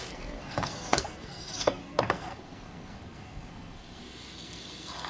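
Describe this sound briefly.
Vegetable slices frying in oil in a small cast-iron pan, sizzling in stretches, with a spatula stirring and scraping the pan.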